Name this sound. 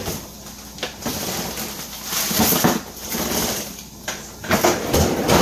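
food container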